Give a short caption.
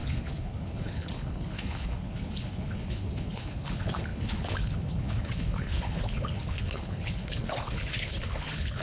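Footsteps squelching and splashing through a shallow trickle of water and soft mangrove mud, with many small irregular clicks and splashes over a steady low rumble.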